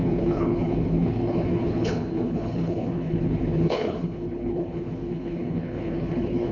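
Twin Pratt & Whitney Canada PW127 turboprops of an ATR 72-500 at taxi power, their six-bladed propellers giving a steady droning hum. Two brief sharp clicks come about one and a half and three and a half seconds in, and the hum is a little quieter after the second until near the end.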